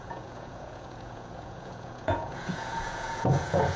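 Kitchen sink faucet turned on with a click about two seconds in, then water running into a stainless steel sink. Several loud knocks follow near the end as something is handled in the sink.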